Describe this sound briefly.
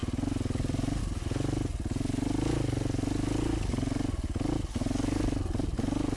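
Husqvarna FE 450 enduro motorcycle's single-cylinder four-stroke engine running under way off-road, picked up close by a bike-mounted camera, with frequent knocks and clatter from the bike over rough ground.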